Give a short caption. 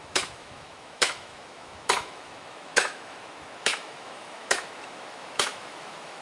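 Rib chopper blade chopping through a hog carcass's ribs beside the backbone.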